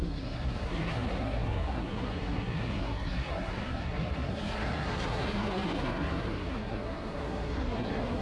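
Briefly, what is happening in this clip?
Small waves breaking and washing up the sand at the water's edge.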